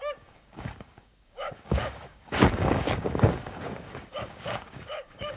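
A dog whining and yipping in short, rising-and-falling calls, several in a row, with a louder stretch of rustling and thumps in the middle.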